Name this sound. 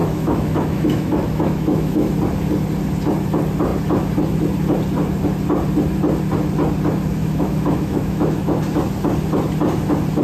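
egg beating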